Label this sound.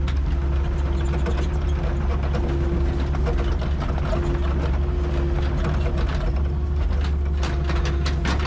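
excavator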